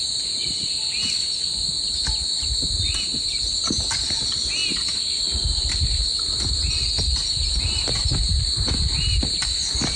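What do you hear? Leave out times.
Insects chirring in a steady high drone.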